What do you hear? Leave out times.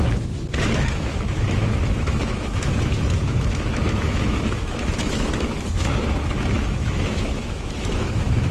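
Strong gusty wind buffeting a chest-mounted action camera's microphone, a steady low rumble, over the noise of a mountain bike rolling down a wet trail.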